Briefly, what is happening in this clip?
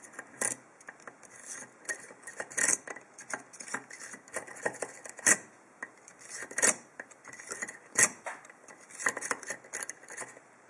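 Klom long hook pick scraping and clicking against the pin stacks of a split-core 7-pin brass cylinder lock held under a tension wrench.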